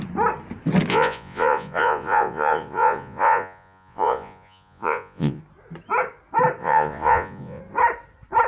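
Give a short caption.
Wolf yelping.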